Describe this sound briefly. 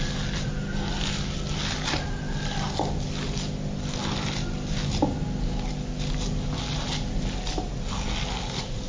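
A hand squishing and kneading mashed boiled potato mixed with spices and chopped coriander in a bowl: soft, repeated squelching and rustling strokes.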